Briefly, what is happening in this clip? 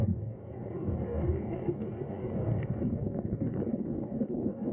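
Underwater ambience: a steady low rumble of moving water with crackling and gurgling, and a faint steady high whine behind it.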